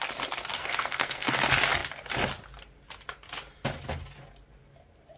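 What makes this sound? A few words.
plastic packaging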